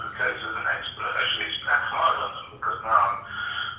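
A person talking through a mobile phone's loudspeaker, the voice thin with its lows and highs cut off.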